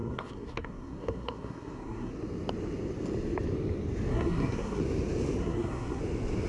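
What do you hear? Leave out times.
Steady low rumble of ocean surf and wind.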